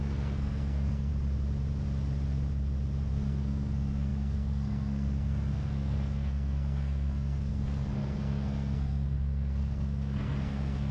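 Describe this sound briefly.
Aircraft engine running steadily at constant power.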